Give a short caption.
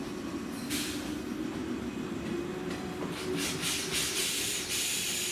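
Yellow JR West local electric train pulling out of the station: its traction motor whine rises slowly in pitch as it accelerates.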